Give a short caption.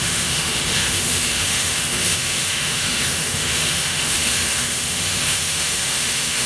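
Beef strips sizzling and frying in hot oil in a wok over a high flame, stirred with a metal spatula that clicks and scrapes against the wok a few times. The heat is high enough to sear the meat rather than let it go watery.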